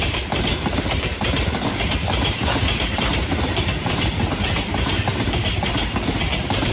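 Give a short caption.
Freight train wagons rolling past: a loud, steady rumble dense with the knocks of wheels on the rails.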